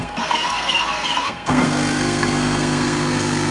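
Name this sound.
espresso machine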